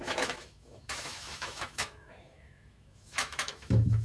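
Handling noises at a table: brief rustling and a few light clicks and knocks as a stemmed tasting glass is drunk from and set back down and a sheet of paper is handled.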